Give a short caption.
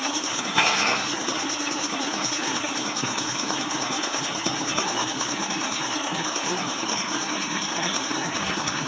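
Diesel engine of a truck-mounted concrete pump (Mercedes-Benz Actros 4141 chassis) running steadily.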